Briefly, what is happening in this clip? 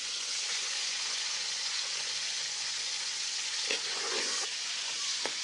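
Food frying in hot oil in an aluminium pot on a gas stove, stirred with a metal slotted spoon that clinks against the pot.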